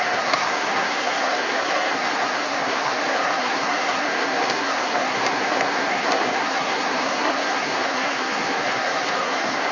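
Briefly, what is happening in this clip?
Fire engine's diesel engine idling steadily.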